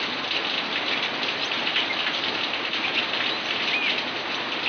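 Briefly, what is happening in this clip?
Steady rain falling on a roof and running off the eaves in a dense, even patter.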